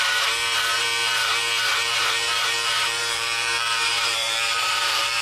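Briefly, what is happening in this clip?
Electric hair clippers cutting hair: a steady buzz whose tone flickers constantly as the blades work.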